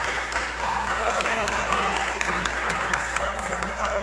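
Audience applauding, a dense run of hand claps with voices heard through it.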